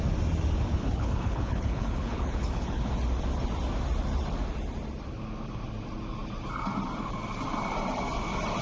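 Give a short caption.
MTR East Rail Line electric train rumbling along the track and fading as it runs off through the cutting.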